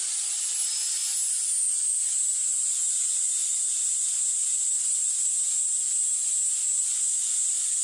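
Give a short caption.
Angle grinder running under load, grinding down a cast timing cover to clear a gear drive.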